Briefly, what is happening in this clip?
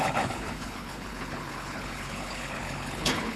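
A JCB backhoe loader's diesel engine running steadily at low revs.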